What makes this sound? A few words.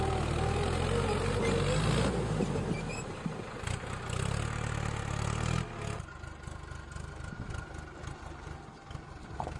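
diesel engine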